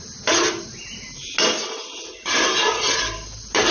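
Steel ladle stirring thin dal in a non-stick kadai: four short scraping, sloshing strokes. Two of them start with a sharp knock of the ladle against the pan, about one and a half seconds in and near the end.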